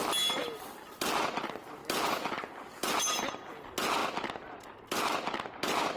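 Eight rifle shots from a designated marksman rifle, fired at a steady pace of about one a second. A few are followed by the thin ring of a bullet striking a steel target.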